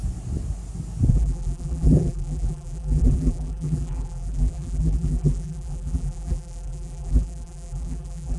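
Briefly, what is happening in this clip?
Pencil drawing on a sheet of paper on a table, heard mostly as irregular low knocks and thuds of the hand and pencil on the tabletop over a steady low hum.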